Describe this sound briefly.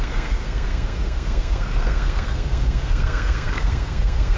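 Canoe being paddled across a lake.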